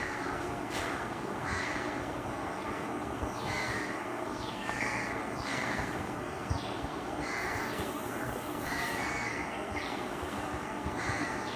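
Crows cawing over and over, short harsh calls about one a second, over a steady background hiss.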